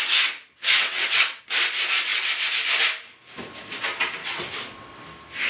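Sanding a foam surfboard blank by hand: three long, loud scraping strokes, then lighter, quieter rubbing, and one more stroke near the end.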